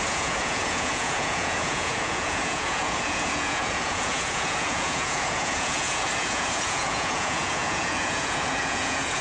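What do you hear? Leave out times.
Passenger coaches of a superfast express train running past close by, their wheels clattering on the rails in a loud, steady rush.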